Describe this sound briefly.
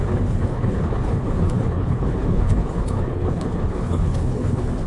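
Ford Focus Mk2's 1.6-litre, 100 hp four-cylinder engine running while the car drives, heard from inside the cabin together with road and tyre noise. The engine note changes pitch several times, around gear changes.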